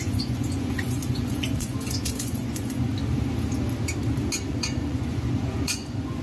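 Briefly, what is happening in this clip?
Metal spatula clinking and scraping against a carbon-steel wok as slices fry in hot oil, with a light sizzle. Sharp clinks come scattered throughout over a steady low hum.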